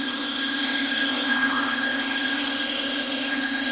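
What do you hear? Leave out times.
Vacuum cleaner used as a blower, running steadily: an even motor whine over a rush of air as it blows dirt out of a radiator core's fins.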